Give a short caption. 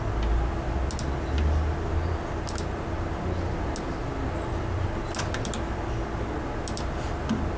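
Computer keyboard typing.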